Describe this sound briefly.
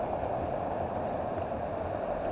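Mountain creek rushing and splashing down a rocky cascade, a steady noise of water.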